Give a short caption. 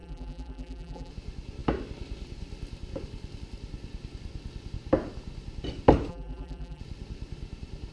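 A hot pan sizzling quietly.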